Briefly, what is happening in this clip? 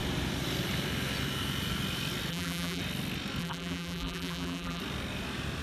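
Road traffic, mostly motorbikes, passing close by with a steady low engine hum.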